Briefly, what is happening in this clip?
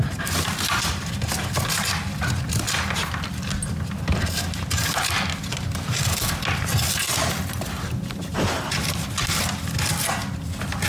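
A corgi chewing and tearing at a sheet of cardboard.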